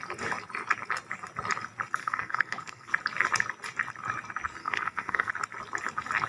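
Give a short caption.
Ash plantain curry in thick coconut milk simmering in the pot, a faint, steady crackle of many small bubbles popping.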